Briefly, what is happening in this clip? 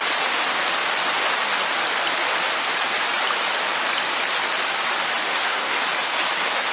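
Steady light rain falling, with scattered ticks of individual drops.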